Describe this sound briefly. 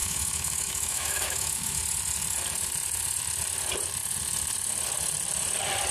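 Remote-control 6x6 truck's electric motor and two-speed gearbox running as it drives, a steady mechanical whine with rattling of the gears and drivetrain.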